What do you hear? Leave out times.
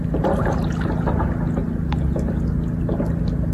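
A motor running steadily with a low, even hum, with a few faint brief sounds over it.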